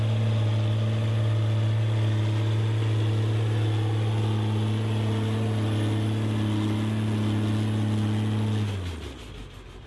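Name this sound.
tractor engine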